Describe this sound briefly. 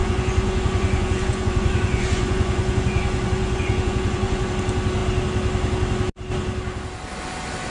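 Steady machine hum and hiss of a CNC steel-plate cutting machine in the workshop.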